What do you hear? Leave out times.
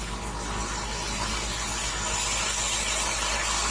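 Car engine and road noise heard from inside the cabin: a steady low rumble that slowly grows louder.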